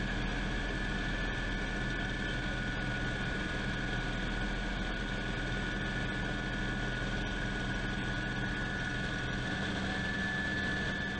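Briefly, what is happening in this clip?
Eurocopter EC120 Colibri helicopter in cruise, heard from inside the cabin: its turbine engine and rotors make a steady drone with a high, even whine on top.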